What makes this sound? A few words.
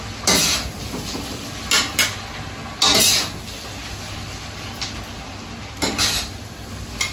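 wok stirring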